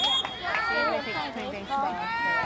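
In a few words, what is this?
whistle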